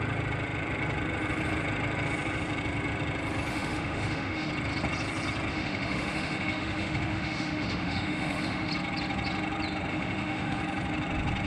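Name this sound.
engine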